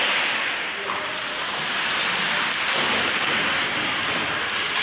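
Ice hockey rink during play: a loud, steady hiss of crowd and rink noise, with a few sharp clacks of sticks and puck, one about three seconds in and another near the end.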